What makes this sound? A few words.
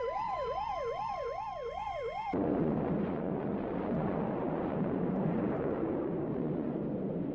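siren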